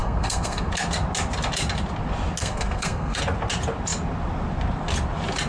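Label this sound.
hedge trimmer head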